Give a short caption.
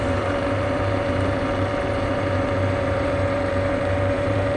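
Small battery-powered aerator pumps running with a steady hum, bubbling air into the container of live shrimp bait.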